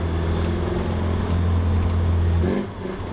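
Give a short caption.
Land Rover Defender 90's engine pulling along a muddy off-road track, its revs rising and falling over and over.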